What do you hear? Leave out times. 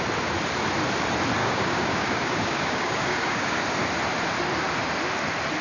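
Sea surf: small waves breaking on a flat sandy beach, heard as a steady, unbroken wash with no single breaker standing out.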